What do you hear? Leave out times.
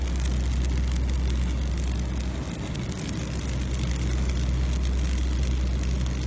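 Stick (shielded metal arc) welding along a steel seam: the electrode's arc hissing and crackling steadily, over a loud, steady low hum that breaks off briefly a few times.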